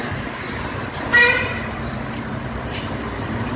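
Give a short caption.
Road traffic on a town street.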